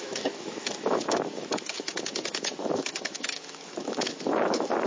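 Spade digging into soil and gravel: a run of scrapes and sharp clicks as the blade cuts in and lifts earth, loudest near the end.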